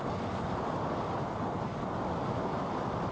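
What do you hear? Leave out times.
Steady rush of wind over the microphone and road noise while riding along a street, with a faint engine hum underneath.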